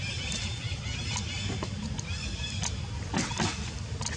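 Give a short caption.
Outdoor ambience.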